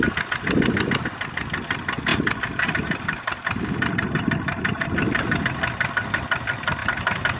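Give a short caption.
Single-cylinder diesel engines of two-wheel walking tractors hauling trailers loaded with rice sacks, chugging with a fast, even putter, with a few brief louder swells as the nearest tractor passes.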